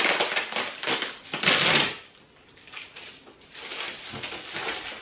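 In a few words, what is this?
bubble wrap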